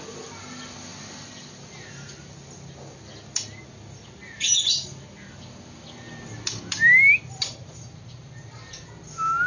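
Juvenile male white-rumped shama calling: a harsh squawk about four and a half seconds in, then two short rising whistles. A few faint clicks are heard, and a quick run of ticks starts near the end.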